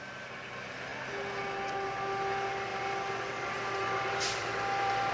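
Approaching express train hauled by a WCAM1 electric locomotive, its running noise growing steadily louder, with a faint steady hum held underneath from about a second in. A brief hiss about four seconds in.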